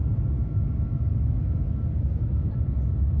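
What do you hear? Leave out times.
Steady low rumble of a Shanghai Transrapid maglev train at high speed, heard inside the passenger cabin, with a faint steady whine above it.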